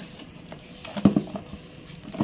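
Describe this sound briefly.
A cardboard smartphone box being turned over and handled by hand: irregular clicks, scrapes and taps, with a few louder knocks.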